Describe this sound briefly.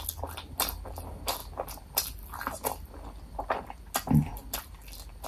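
A person chewing food close to the microphone: faint, irregular crunches and wet mouth clicks.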